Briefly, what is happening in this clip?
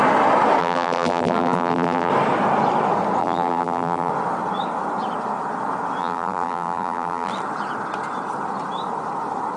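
A car drives past.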